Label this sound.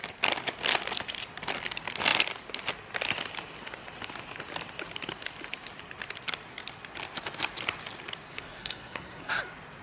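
plastic bag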